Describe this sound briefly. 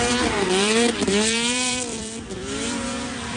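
Vintage two-stroke racing snowmobile engines revving, their pitch swinging rapidly up and down as the throttle opens and closes.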